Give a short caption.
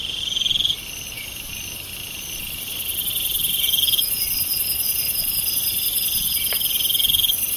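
Chorus of crickets and other field insects, chirping and trilling steadily.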